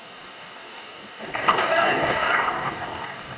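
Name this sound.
scuba bubbles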